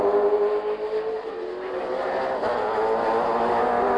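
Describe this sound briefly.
V8 Supercar racing engines running hard, the pitch climbing and dropping back repeatedly as the cars rev up and change gear.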